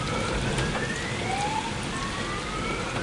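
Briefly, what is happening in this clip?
A car alarm cycling through its tones: a steady two-tone note, a few slow rising whoops, a run of rapid beeps.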